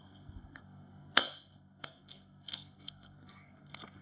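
A white cardboard electrode box being opened: one sharp snap about one and a half seconds in, followed by lighter clicks and rustles of the cardboard being handled.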